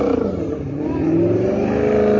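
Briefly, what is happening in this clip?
Dodge Charger doing a burnout: the engine is revved hard up and down several times with its rear tyres spinning. A squeal of tyres rises and falls over it.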